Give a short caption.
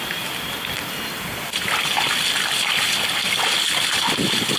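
Water splashing and sloshing.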